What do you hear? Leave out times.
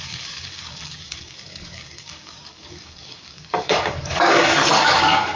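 Bread sandwiches toasting on a non-stick tawa with a faint hiss.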